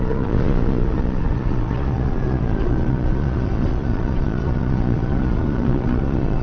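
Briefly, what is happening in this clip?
Massey Ferguson 5445 tractor's 4.4-litre Perkins common-rail diesel running steadily while plowing snow.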